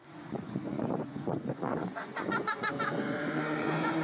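A person laughing in a short run of bursts about two and a half seconds in, over a steady low hum like an engine running and choppy outdoor noise with irregular knocks in the first two seconds.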